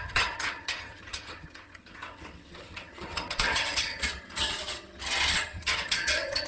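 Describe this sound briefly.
Chain rattling against a metal pipe gate, with repeated clanks and short metallic ringing as the gate is unchained and handled.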